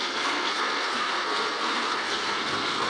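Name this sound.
applause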